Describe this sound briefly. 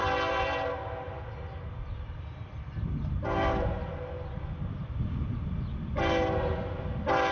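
Freight locomotive's multi-chime air horn blowing a series of blasts.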